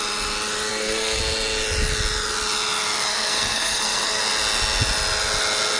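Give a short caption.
Radio-controlled scale Bell 47G helicopter's smoking model engine and rotors running at flying power, the pitch rising and falling as it manoeuvres.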